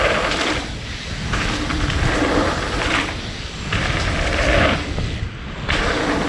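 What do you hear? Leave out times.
Wind buffeting a helmet-mounted camera's microphone and a mountain bike's tyres rumbling over a dirt trail at speed, a loud low rumble that swells and eases in surges.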